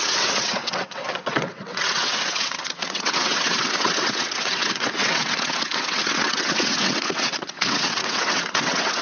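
Plastic bags and food packaging rustling and crinkling as they are handled and rummaged through, a dense crackle dotted with small clicks and knocks.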